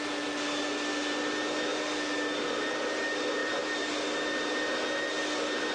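A steady motor drone with a constant whine, unchanging throughout.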